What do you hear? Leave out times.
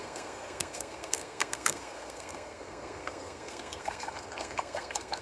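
Water poured from a plastic bottle into a camping pot, trickling and splashing.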